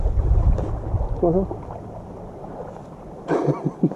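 Wind rumbling on the microphone, strongest in the first second and a half and then easing off, with a single short spoken word about one and a half seconds in.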